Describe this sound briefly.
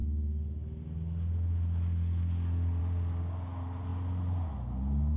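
A 2002 Subaru Outback's 2.5-litre flat-four engine revving up and down as the car is drifted on snow.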